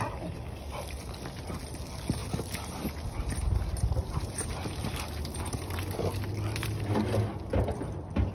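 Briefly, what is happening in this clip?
A dog making scattered short sounds.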